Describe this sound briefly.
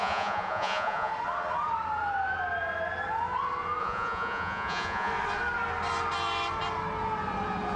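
Several fire-truck sirens wailing at once, their pitches rising and falling out of step with each other, over the low rumble of the passing fire trucks' engines.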